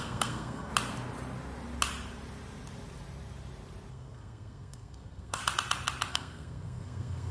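Plastic toy excavator worked by hand, its arm and bucket clicking and tapping: a few single clicks near the start, then a quick run of about eight clicks after a pause, over a low steady rumble.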